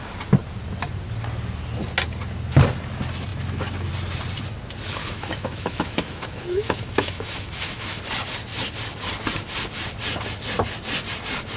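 Cloth in a gloved hand rubbing dye into a leather strap. It starts with a few sharp clicks and knocks, the loudest about two and a half seconds in, then settles from about halfway through into quick, even back-and-forth strokes, about four or five a second.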